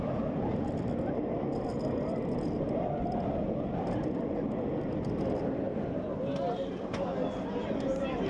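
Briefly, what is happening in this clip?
Onboard sound of a B&M inverted roller coaster train running on nylon wheels through its layout: a steady rush of wind and track roar, with riders yelling several times, rising and falling in pitch.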